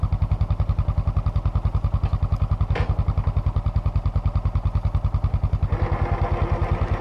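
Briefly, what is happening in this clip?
ATV engine running as the quad pushes snow with a front plow blade.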